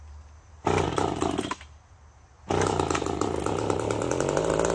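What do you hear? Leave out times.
McCulloch Pro Mac 1010 two-stroke chainsaw sputtering in short bursts a few times.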